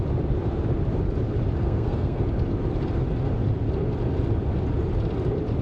[IIIV+tdr] - Vukov Spomenik, stanica: hol